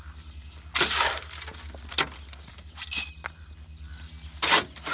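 Trowel scooping wet cement out of a wheelbarrow and dropping it into a fence-post hole: a series of gritty scrapes and dull thuds about a second apart, one with a short metallic ring.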